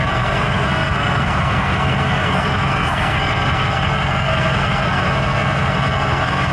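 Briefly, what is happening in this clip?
Ford F-350's 6.0-litre turbo-diesel V8 idling steadily, a constant low hum.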